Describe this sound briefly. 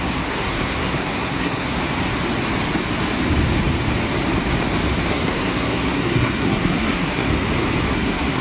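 Muddy floodwater rushing in a torrent down a street: a loud, steady rush of water.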